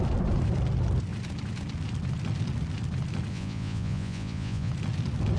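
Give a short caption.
Thunderstorm.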